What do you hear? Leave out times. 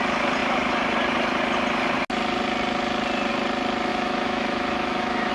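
Engine of a dump truck with a loader crane running steadily, a constant hum with a few held tones.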